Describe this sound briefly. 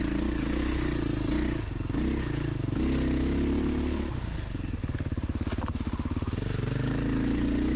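Beta dirt bike engine running under way, its revs rising and falling, with a few knocks along the way.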